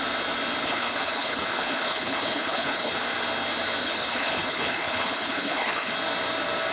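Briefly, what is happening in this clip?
Electric pump motor of a Potter hydraulic press running steadily, a loud even hum with a few steady tones on top, as the ram lifts and presses silver sheet and a lead pad into a concho die.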